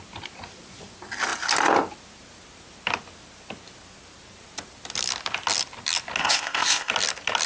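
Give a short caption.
Hand socket ratchet clicking while bolts are run down on a Stihl 023 chainsaw.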